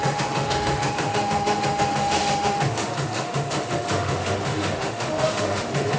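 YOKO portable computerized embroidery machine stitching out lettering, its needle moving in a rapid, even rhythm, with a steady whine underneath that drops slightly about three seconds in.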